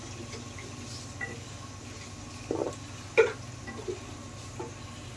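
Potato slices frying in hot oil in a kadhai, the oil bubbling and sizzling steadily, with a few clinks and scrapes of a perforated steel skimmer against the pan, the loudest a little before three and a half seconds in.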